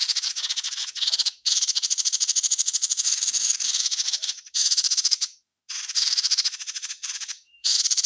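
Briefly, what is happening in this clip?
Nestling songbirds giving loud, raspy begging calls.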